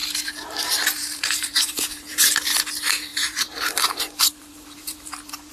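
Light clicks and scraping of a small laser-cut wooden incense house being handled and its thin wooden and metal parts fitted together by hand, with a few sharper clicks spread through.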